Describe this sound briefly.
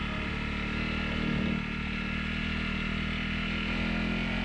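Honda CRF250 Rally's single-cylinder engine running steadily under throttle.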